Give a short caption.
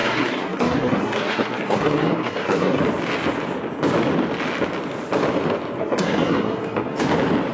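Aerial fireworks bursting overhead in quick succession.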